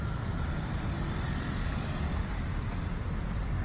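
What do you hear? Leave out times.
Busy city road traffic: cars, motorcycles and a bus driving past close by, a steady rumble of engines and tyres.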